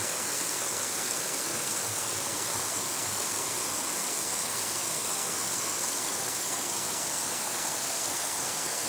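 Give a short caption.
Heavy rain and floodwater rushing down a street, a loud, steady hiss.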